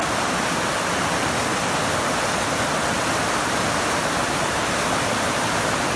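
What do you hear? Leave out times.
Whitewater rapids of the South Fork Snoqualmie River rushing over boulders, a steady loud roar of water. The river is running high, swollen by heavy rain washing away fresh snow.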